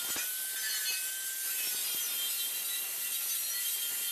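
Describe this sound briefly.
Electric angle grinder with an abrasive disc pressed against the hoe's metal blade, grinding the rust off. It runs as a steady, high grinding whine whose pitch wavers slightly with the pressure.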